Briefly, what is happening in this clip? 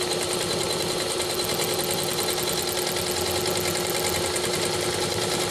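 Professional Freehander quilting machine stitching a decorative leaf pattern, running at a steady, even speed.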